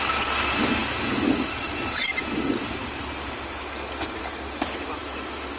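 LiAZ 6213.65 articulated city bus standing at a stop with its engine running, with a steady high whine over the engine hum, heard up close at the open door. About two seconds in, a brief falling sweep; the whine then stops and quieter cabin noise with a few clicks follows.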